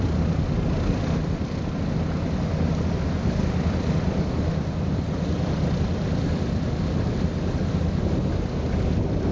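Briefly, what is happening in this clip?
Airboat engine and propeller idling with a steady, loud hum.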